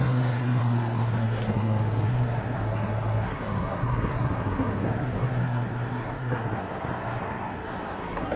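A vehicle engine running with a steady low hum over general traffic noise. The hum fades out about seven seconds in.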